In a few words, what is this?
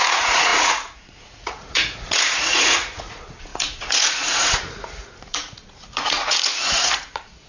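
power ratchet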